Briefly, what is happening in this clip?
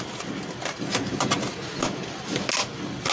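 A thin plastic food tub being handled and its clear lid pressed back on: a series of sharp plastic clicks and crackles.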